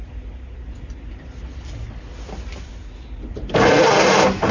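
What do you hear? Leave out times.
Electric starter motor cranking the Austin-Healey Sprite's BMC A-series four-cylinder engine with its cylinder head off, so it spins freely with no compression.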